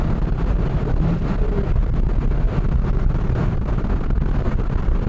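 Loud, steady engine and road noise of a moving bus, heard from the driver's seat, with wind buffeting the microphone.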